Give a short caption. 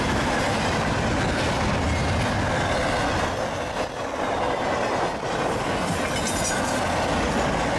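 CSX intermodal freight cars rolling past on a curve: a continuous rumble of wheels on rail with clacking over the joints and high-pitched flange squeal.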